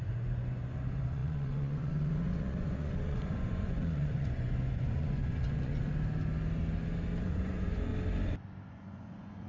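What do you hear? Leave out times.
Ford 7.3 L Power Stroke turbo-diesel V8 pulling the truck up through the gears, heard from inside the cab.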